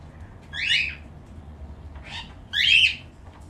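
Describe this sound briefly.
Cockatiels calling: many short, high calls in quick runs of several.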